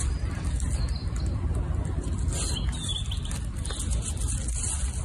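Shiba Inu sniffing and nosing through dry fallen leaves: faint rustling and sniffs over a low steady outdoor rumble.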